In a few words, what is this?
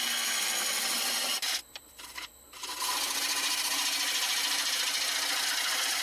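wood lathe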